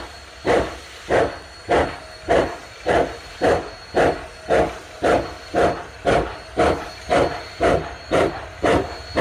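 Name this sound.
steam locomotive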